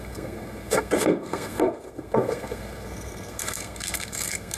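Handling noise from a foam-core dollhouse room box being worked by hand: a few sharp clicks and taps from about a second to two and a half seconds in, the loudest near two seconds, then light scratching and rustling near the end.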